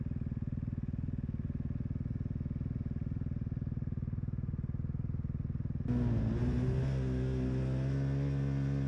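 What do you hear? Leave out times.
KTM snow bike's engine running steadily while being ridden.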